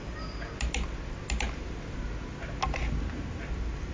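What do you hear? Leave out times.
Computer mouse clicking.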